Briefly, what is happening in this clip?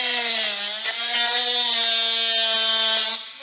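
Handheld rotary tool cutting through a thin clear plastic food-container lid: a high motor whine whose pitch dips and recovers again and again, over a rasping hiss from the cut. It eases off briefly several times.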